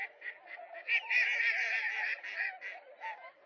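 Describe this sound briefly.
A flock of mallards calling continuously: many short quacks and nasal calls overlap.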